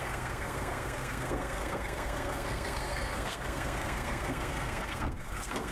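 Steady hum of a car's engine heard from inside the cabin.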